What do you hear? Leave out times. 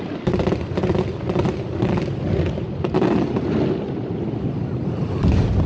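Aerial fireworks display: a fast, irregular run of shell bursts and crackling.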